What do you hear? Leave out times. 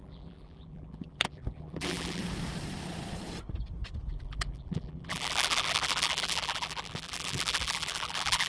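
Garden hose spray nozzle jetting water onto an aluminum truck wheel and tyre in two bursts.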